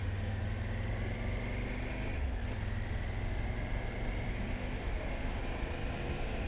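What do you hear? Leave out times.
Triumph Tiger 900's three-cylinder engine running on the move, its pitch rising in long, slow sweeps and dropping back between them as the bike pulls through the gears, over a steady low rumble and wind rush.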